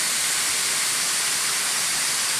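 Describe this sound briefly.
Waterfall pouring over rock: a steady rushing hiss of falling water that does not change.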